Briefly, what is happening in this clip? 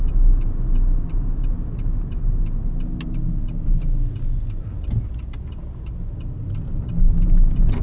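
Renault ZOE R110 electric car driving in town, heard from inside the cabin: a steady low rumble of tyres and road, with no engine note.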